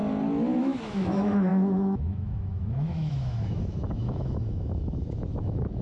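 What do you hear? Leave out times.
Rally car engine revving hard through the gears, its pitch climbing in each gear and falling back at the shifts and lift-offs.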